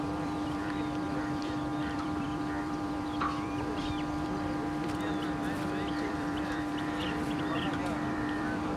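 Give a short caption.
A steady, unchanging hum with one strong low pitch and several fainter higher ones, with faint voices over it.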